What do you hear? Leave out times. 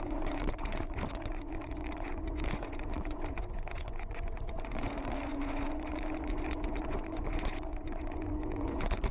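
Kaabo Wolf King GT electric scooter under way: steady wind and road noise, with a motor whine that rises in pitch as it speeds up, drops away and comes back several times. Frequent short rattles and knocks from bumps in the road.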